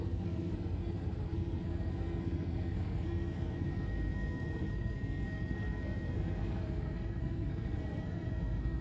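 Helicopter engine and rotor heard from inside the cabin in flight: a loud, steady drone with a steady high whine over it.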